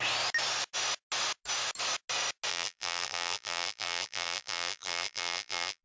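AGP PMD3530 low-profile magnetic drill switched on about half a second in, its 1100 W motor whining up to speed and then running steadily as the annular cutter is fed gently into the steel plate. A thin high whine holds over dense noise, and the sound is broken by brief regular gaps about three times a second.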